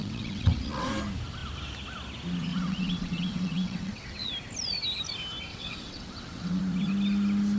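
A bull bellowing in long, low, drawn-out calls, three of them, the last the loudest and still going at the end: bull-to-bull challenge calls to rival bulls nearby. A sharp thump comes about half a second in, and small birds chirp throughout.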